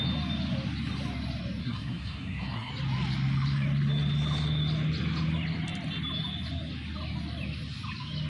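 Ducks quacking and chattering continuously in many short calls, with a low steady hum that swells about three seconds in and fades, then returns near the end.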